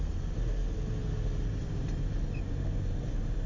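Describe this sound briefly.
A 1989 Chevrolet Chevette 1.6 SL's four-cylinder engine being driven, heard from inside the cabin over steady road noise.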